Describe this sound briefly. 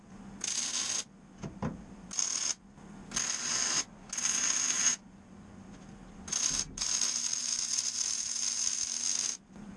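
MIG welding on steel strut channel.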